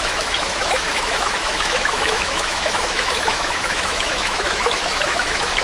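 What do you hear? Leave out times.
River water flowing steadily: an even wash of sound with fine splashing and trickling in it.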